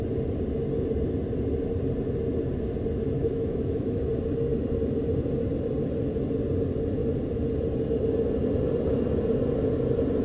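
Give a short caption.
Steady low drone of a U-2 in flight, heard inside the cockpit.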